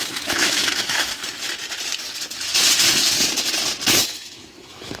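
Crinkling and rustling of wrapping being handled, a dense run of small crackles, with one sharp knock about four seconds in.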